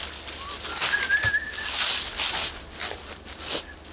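Footsteps on dry leaf litter and twigs, about two steps a second, with a thin whistle-like note held for about a second near the start.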